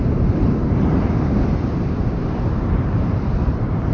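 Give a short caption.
Big waves breaking against a rocky shore as a steady rush of noise, with wind noise on the microphone.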